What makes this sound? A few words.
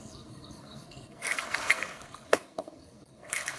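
toy car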